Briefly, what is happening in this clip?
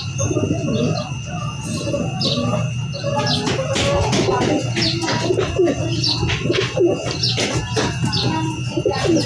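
Pigeons cooing over and over.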